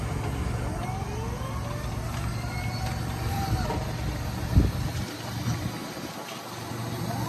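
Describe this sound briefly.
Steady low machine rumble of the air compressor driving a compressed-air dryer-vent cleaning hose.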